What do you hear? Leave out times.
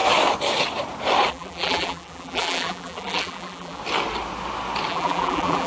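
Rounded beach pebbles clattering and clicking against each other as the surf washes back and forth over them.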